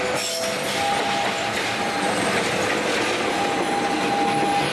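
KAI CC 206 diesel-electric locomotive running light past at close range: a steady, loud mix of engine and wheel-on-rail noise, with thin whining tones coming and going over it.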